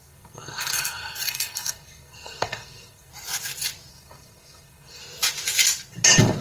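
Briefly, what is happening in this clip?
Kitchen knife cutting through fresh apples held in the hand: irregular crisp cuts and scrapes as bruised spots are trimmed and the apples divided into pieces. A few soft knocks come between the cuts.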